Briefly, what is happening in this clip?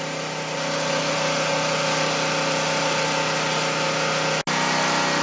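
Hyundai HYW2500P petrol pressure washer engine pull-started.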